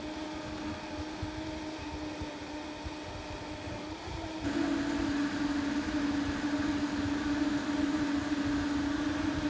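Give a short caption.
High-powered Vitamix and Blendtec countertop blenders running at speed, blending smoothies with a steady motor whine.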